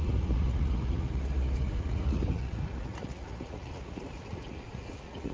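Low road and engine rumble of a moving car, heard from inside the cabin. It is louder for the first couple of seconds, then eases off.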